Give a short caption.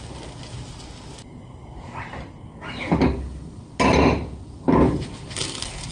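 Several short sharp knocks and clatters of a frying pan being handled on a gas stove's metal grate while the pizza base is flipped.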